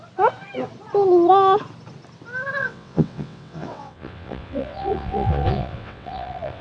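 A cat meowing three times in the first three seconds, the middle meow the longest and loudest. After that come quieter, fainter sounds.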